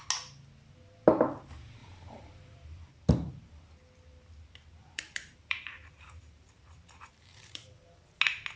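Plastic and metal parts of a Staresso portable espresso maker being handled: two sharp knocks, about one and three seconds in, as pieces are set down, with small clicks and scraping between them.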